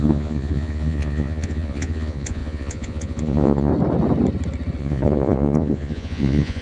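A small engine running steadily with an even low pulse, while gusts of wind buffet the microphone several times.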